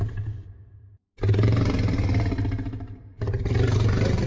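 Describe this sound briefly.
Sound-designed recreation of Carnotaurus vocalizations.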